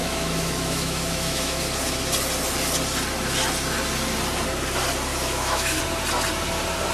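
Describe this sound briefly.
Pressure washer spraying a jet of water over a pickup's engine bay.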